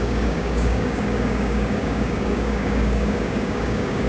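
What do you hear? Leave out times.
Steady mechanical drone of a ship's engines and ventilation, with a few held hum tones over a low rumble, heard from on deck. Wind buffets the microphone unevenly in the low end.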